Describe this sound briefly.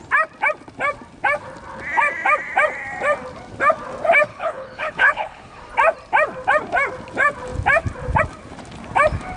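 Kelpie puppies barking while working sheep.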